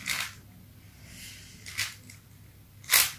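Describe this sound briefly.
Stickerless plastic 5x5 Rubik's cube being turned by hand.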